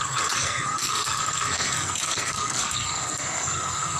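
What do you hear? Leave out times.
Scattered crunches and clicks of footsteps on gravel, over a faint steady high hum of the outdoors.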